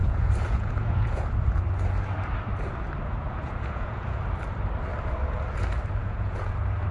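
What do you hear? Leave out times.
Wind buffeting the phone's microphone as a steady low rumble, with faint footsteps on gravel ticking through it at a walking pace.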